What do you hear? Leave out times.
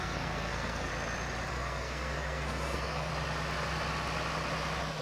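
1996 Massey Ferguson 6180 tractor's diesel engine running as the tractor is driven, with a steady low note.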